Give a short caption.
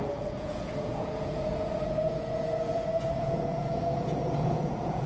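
Kawasaki–CRRC Sifang C151C metro train heard from inside the car as it accelerates away from a station.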